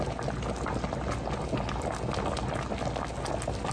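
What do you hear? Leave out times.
Pot of sinigang (tamarind soup with shrimp and vegetables) boiling: quiet, steady bubbling with many small pops.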